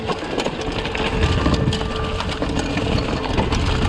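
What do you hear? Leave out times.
Yeti SB95 mountain bike rolling over dry leaves and rocks on singletrack: tires crunching through the leaf litter and the bike rattling over rocks, with many short knocks. A steady whir runs underneath, dropping out briefly and coming back a few times.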